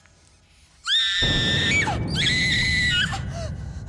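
A woman screaming, two long, very high-pitched shrieks about a second in, each trailing off with a falling pitch, over a loud low rumble.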